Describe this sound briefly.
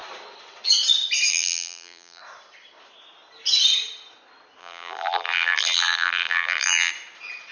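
Macaws squawking.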